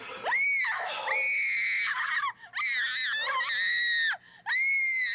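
A woman screaming in terror: four long, very high-pitched screams with short breaths between them, the third one wavering.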